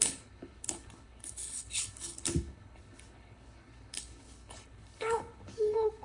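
Crackling and tearing of the wrapping on a toy surprise ball as it is peeled open by hand, in scattered sharp clicks and crinkles. Near the end a child's voice holds a few short notes.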